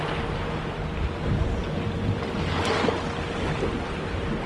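Wind buffeting the microphone and choppy sea water splashing around a small fishing boat, with a faint steady hum underneath. A louder gust or splash comes about three seconds in.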